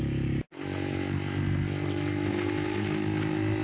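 Motorcycle engine running at a steady speed while riding, with road and wind noise. The sound drops out for an instant less than a second in, then carries on.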